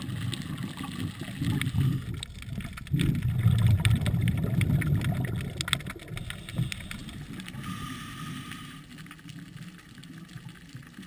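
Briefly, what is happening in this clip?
Underwater ambience picked up by an action camera in its housing.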